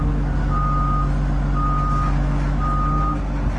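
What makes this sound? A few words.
loader backup alarm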